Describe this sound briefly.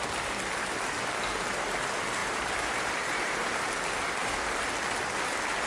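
Theatre audience applauding steadily during an opera curtain call.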